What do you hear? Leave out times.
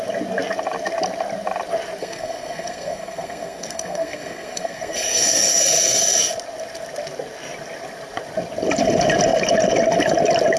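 Scuba breathing through a regulator, heard underwater.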